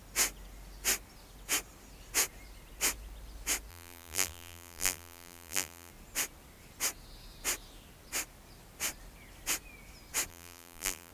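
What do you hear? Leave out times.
Kapalabhati (breath of fire) breathing.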